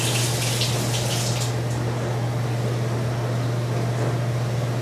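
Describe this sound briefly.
Kitchen cleanup over a steady low hum.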